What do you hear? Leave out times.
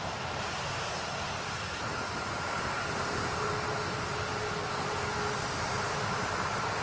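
KC-135 Stratotanker jet engines (CFM F108 turbofans) running at taxi power: a steady engine noise with high-pitched whining tones.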